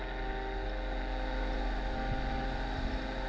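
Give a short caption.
Paramotor engine and propeller running steadily in flight, with some wind on the microphone.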